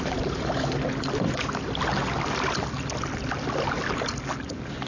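Kayak paddles working the water: irregular splashes and drips, with a sharper knock about one and a half seconds in.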